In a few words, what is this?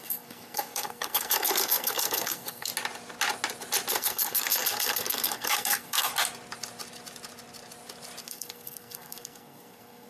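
hand tool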